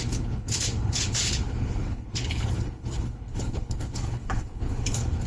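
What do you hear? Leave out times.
Soft, irregular rustling and light crackles of hands working sticky bread dough and setting dough balls down on a foil-lined baking tray, over a steady low hum.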